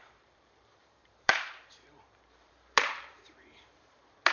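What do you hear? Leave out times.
SCA-style practice swords clacking in a dual-sword block-and-strike drill.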